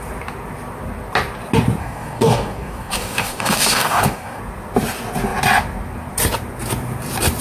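Handling noises: a few sharp knocks about one and a half seconds in, the loudest about two seconds in, as the spot welder pen is set down, then uneven rustling and scraping of the cardboard box and its foam packing insert being handled and lifted out.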